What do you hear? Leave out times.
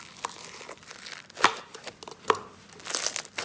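Hands squeezing and kneading slime, a dense run of small pops and crackles as trapped air is pressed out.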